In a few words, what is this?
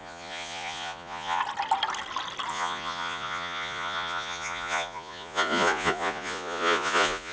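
plastic packaging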